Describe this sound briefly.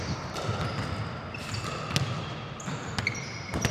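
Basketballs bouncing on a hardwood gym floor, several separate sharp bounces spread through, with short high squeaks of sneakers on the court.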